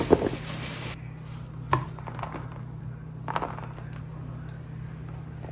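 Thin plastic bag rustling and crinkling for about a second and a half, then a few light clicks and taps, over a faint steady low hum.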